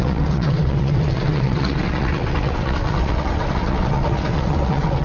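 Automatic car wash heard from inside the car: water and soap spraying onto the windshield over the wash machinery running, a loud, steady rush with a heavy low rumble.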